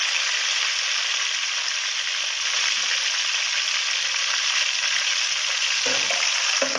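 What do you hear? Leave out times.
Chicken pieces sizzling as they fry in hot oil with onions in an aluminium pot, stirred with a steel ladle that scrapes and knocks against the pot a few times.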